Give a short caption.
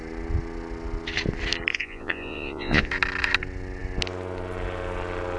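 Powered paraglider's backpack engine and propeller droning overhead.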